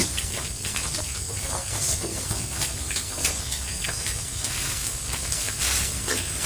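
Several piglets feeding at a concrete trough: irregular small smacks and clicks of chewing and rooting in the feed, over a steady low hum.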